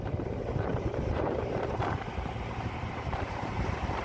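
Wind buffeting the microphone on a moving motorcycle, over the rumble of the engine and road noise.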